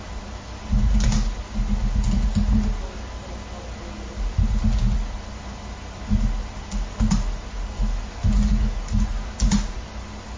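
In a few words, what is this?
keyboard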